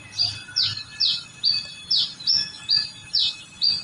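A small bird calling over and over: short, high chirps that each slide downward in pitch, about two a second.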